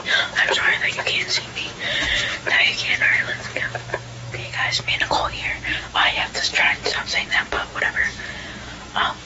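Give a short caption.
A young woman whispering close to the microphone, breathy speech that comes and goes in short phrases, with a few small handling clicks.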